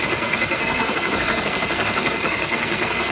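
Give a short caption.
Six-needle embroidery machine stitching an appliqué, a fast even rattle of needle strokes.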